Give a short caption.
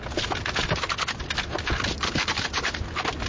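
Steel trowel scraping and tapping against the wall as lime render is pressed on and spread, a dense run of irregular scrapes and small clicks.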